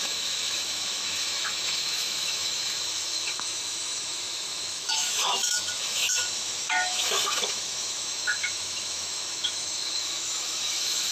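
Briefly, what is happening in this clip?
A luchi deep-frying in hot oil in a karahi, sizzling steadily.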